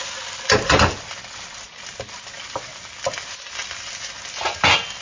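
Bánh xèo frying in a hot pan with a steady sizzle, broken by a few sharp knocks; the loudest come about a second in and near the end.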